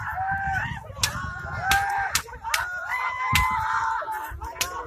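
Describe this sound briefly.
A crowd of men yelling and whooping in long, high calls, with frequent sharp cracks in between.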